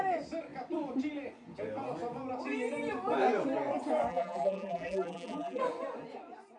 Soundscapes > Urban
Casi gol Valparaiso
Vocal sound of a crown screaming over a non scored goal while watching footbal in a household.